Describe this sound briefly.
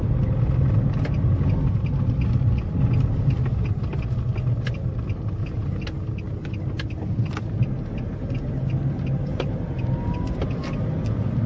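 Steady low rumble of a car driving slowly along a dirt road, heard from inside the cabin, with scattered small clicks and rattles from the rough surface.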